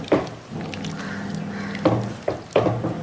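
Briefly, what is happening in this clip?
Wooden spoon stirring prawn curry in a clay pot, with irregular knocks and scrapes of the spoon against the pot's sides.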